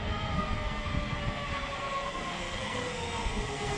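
Zip line trolley pulleys running along the steel cable as a rider travels away down the line: a steady whirring hum whose pitch falls slowly.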